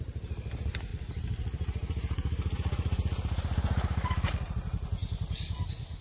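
An engine running with a fast, even low-pitched pulse, growing louder until about four seconds in and then fading away, with a few sharp clicks over it.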